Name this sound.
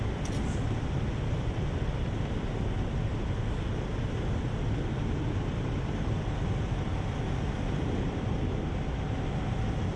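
truck engine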